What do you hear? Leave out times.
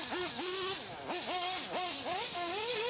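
Electric radio-controlled car's motor whining, its pitch rising and falling over and over as it speeds up and slows, with a steady high hiss underneath.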